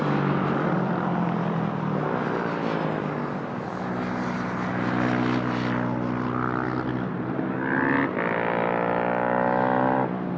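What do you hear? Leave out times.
Several KTM 690 Duke single-cylinder race motorcycles riding past at low speed, their engines overlapping and shifting in pitch.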